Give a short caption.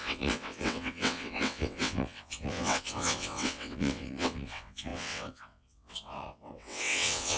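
Close-miked chewing of spicy fried rice: continuous wet, crunchy mouth sounds.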